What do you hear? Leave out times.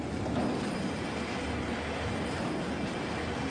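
Gabion basket wire-weaving machinery running steadily, a continuous loud mechanical noise.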